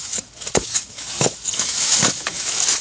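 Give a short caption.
Hand-digging in dry, crumbly soil.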